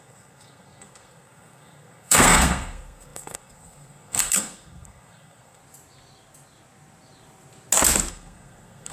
Sound effects > Objects / House appliances
PORTA - DOOR - FORTE - HARD - HINGE - DOBRADICA - CHAVE - KEY - TRINCO - BATIDA - HIT - IMPACT - 1
porta - door - forte - hard - hinge - dobradiça - chave - key - trinco - batida - hit - impact
lock, door, close